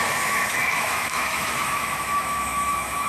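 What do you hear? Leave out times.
Trains passing at speed along the main line: a loud rush of running noise with a steady high whine.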